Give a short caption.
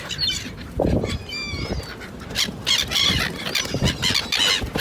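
Gulls calling with short squealing cries and flapping wings close by, as they flock around a person feeding them.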